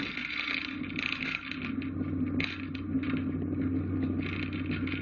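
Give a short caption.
Light single-engine plane's piston engine running steadily, heard from inside the cockpit, with many small rattles and clicks.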